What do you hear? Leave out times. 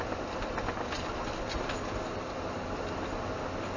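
Camper van cabin noise while driving slowly on a narrow mountain road: steady engine and tyre rumble.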